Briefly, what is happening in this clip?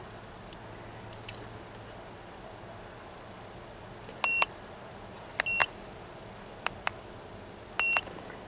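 Handheld Topdon OBD2 scan tool giving short, high key-press beeps as its buttons are pressed to move through the menus, about eight beeps spaced unevenly with near silence between.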